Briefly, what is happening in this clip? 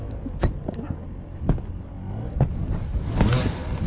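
Rotten dead wood cracking as a fallen log is wrenched and broken by hand. There are several sharp cracks.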